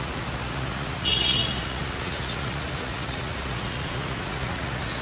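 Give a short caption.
City street traffic, mostly motorbikes and cars, running as a steady low rumble.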